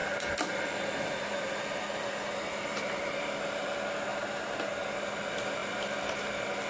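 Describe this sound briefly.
Heat gun blowing steadily with an even hum, its air softening the old iron-on covering so it can be peeled off the model's balsa frame.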